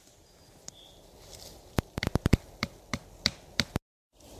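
A quick, irregular run of sharp clicks and knocks, about eight in two seconds, starting about two seconds in.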